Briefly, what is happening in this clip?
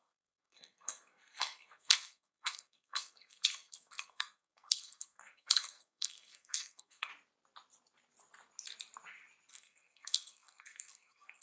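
Close-up eating sounds of rice, mashed potato and dal eaten by hand: wet chewing, lip smacks and squishing of food between the fingers, a quick irregular run of short clicks.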